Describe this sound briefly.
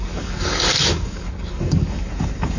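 Rain falling at night, a steady hiss of noise.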